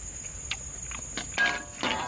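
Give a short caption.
A man eating close to the microphone: chewing, lip smacks and small clicks.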